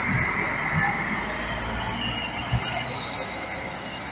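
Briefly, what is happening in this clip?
Intercity coach pulling away.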